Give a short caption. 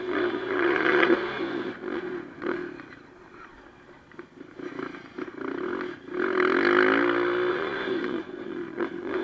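Kawasaki KLX 150 dirt bike's single-cylinder four-stroke engine, heard from on board, revving up and dropping back in repeated surges as the rider accelerates and shifts around a dirt motocross track; four strong pulls.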